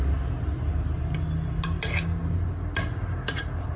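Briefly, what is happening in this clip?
Metal spoon clinking against the pan as it stirs and scoops a saucy chicken stew.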